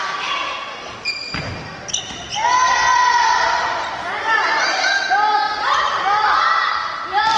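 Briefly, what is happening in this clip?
A group of young children shouting and cheering in high voices during a dodgeball game, many calls overlapping, with the dodgeball now and then thumping on the gymnasium floor.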